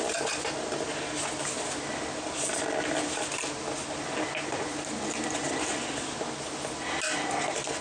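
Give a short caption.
Scattered light clicks, taps and rustles from handling the boxed Apple MagSafe Battery Pack, turning the packaging over in the hands.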